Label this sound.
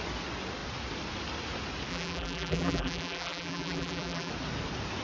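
floodwater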